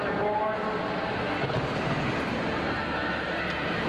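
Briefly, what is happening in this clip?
Skateboard wheels rumbling on a wooden vert ramp, with crowd voices and chatter in a large echoing hall.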